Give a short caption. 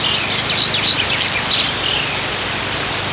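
Small birds chirping and twittering faintly and almost continuously.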